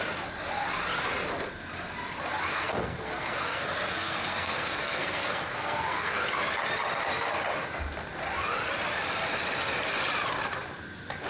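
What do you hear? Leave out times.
Small DC motors of a cardboard remote-control toy auto rickshaw whining as it drives, the pitch rising and falling as the throttle is worked, with short pauses several times as it stops and starts.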